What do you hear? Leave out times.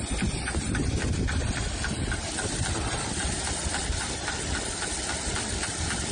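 Honda engine of a high-pressure pump running steadily as it drives water to a large sprinkler, with a fast, regular ticking throughout.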